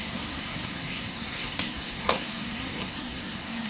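A few light clinks of metal spoons and forks against a glass serving bowl, the sharpest a little past the middle, over a steady hiss of rain.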